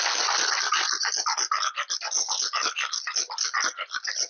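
Cocktail shaker being shaken hard to mix a martini, its contents rattling in a fast, even rhythm of about five strokes a second. Loudest at first, easing slightly after about a second.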